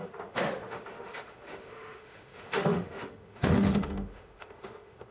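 A door being knocked and banged shut: a few sharp clunks, the loudest and heaviest about four seconds in.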